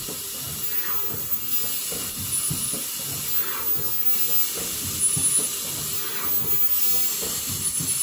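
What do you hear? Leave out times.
Automatic folding N95 mask production line with valve welding, running.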